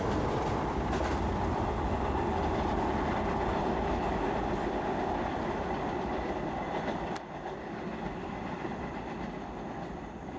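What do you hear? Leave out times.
Diesel-hauled passenger train passing close.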